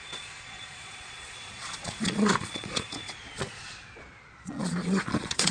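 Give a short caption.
A small terrier-type dog wrestling a dead tree branch, vocalising in short bursts while the wood scrapes and knocks on the ground.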